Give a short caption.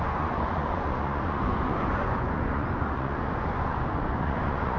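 Steady hiss and rumble of road traffic passing close by.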